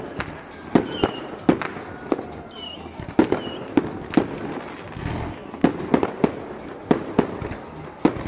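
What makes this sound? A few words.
fireworks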